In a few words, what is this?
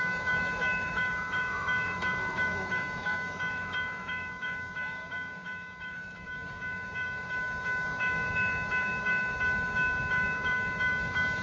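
locomotive bell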